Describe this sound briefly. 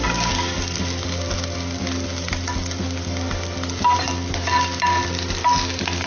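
Plant-based chicken strips sizzling in a hot non-stick frying pan as a slotted spatula scrapes and lifts them out.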